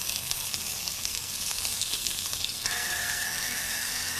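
Diced pork belly sizzling in a hot Korean stone bowl (dolsot): a steady, even frying hiss. About two and a half seconds in, a faint steady tone joins it and slides down just before the end.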